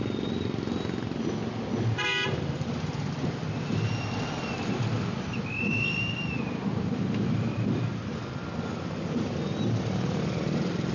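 Motorcycles and cars running slowly in traffic, a steady low engine and road rumble, with one short vehicle horn toot about one and a half seconds in.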